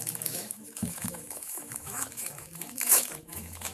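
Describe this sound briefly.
Crinkling plastic wrapper of a chocolate bar being handled and opened.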